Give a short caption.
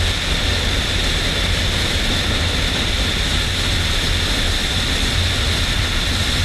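Suzuki Bandit motorcycle's inline-four engine running at a steady highway cruising speed, buried under heavy, constant wind rush on the bike-mounted camera.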